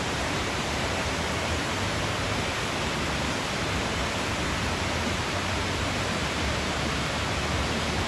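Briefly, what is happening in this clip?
Waterfall rushing: a steady, even roar of falling water that does not change.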